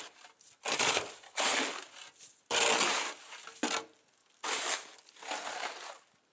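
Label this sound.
snow brush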